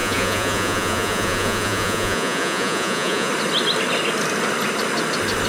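Steady rushing of a river flowing over stones, with a few faint, short high chirps about three and a half seconds in.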